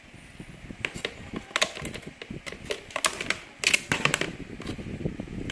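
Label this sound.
handling noise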